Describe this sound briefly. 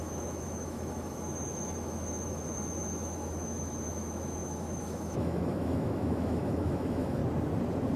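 Steady drone of a CASA CN-235's twin turboprop engines heard inside the cabin.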